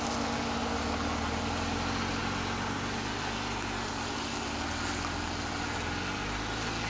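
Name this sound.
pickup engine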